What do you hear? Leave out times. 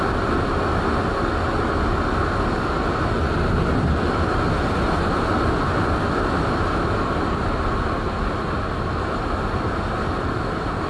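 Steady wind rush over the microphone and the even drone of a Suzuki Raider 150 Fi's single-cylinder engine, the motorcycle cruising at about 90 km/h.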